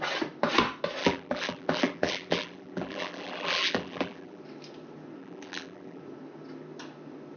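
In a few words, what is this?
scoop cleaning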